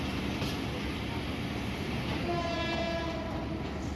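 Rumble and rattle of a slow-moving passenger train heard from inside the carriage at the open door, with one sharp knock about half a second in. A train horn sounds for about a second and a half in the middle.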